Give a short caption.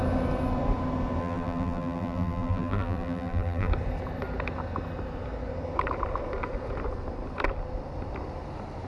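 Riding noise on a bicycle: wind on the microphone and tyres on a paved road.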